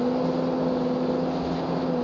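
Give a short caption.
Optare Solo single-deck bus's diesel engine heard from the rear seats, rising in pitch and holding as the bus pulls away.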